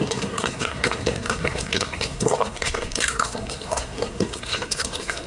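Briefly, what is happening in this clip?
Close-up eating sounds of people chewing and smacking on food eaten by hand, a steady run of short wet clicks and crunches.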